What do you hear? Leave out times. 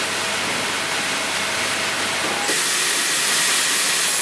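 Sawmill machinery running with a steady hiss and hum of saws and conveyors.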